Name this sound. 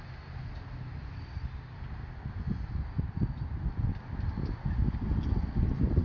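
wind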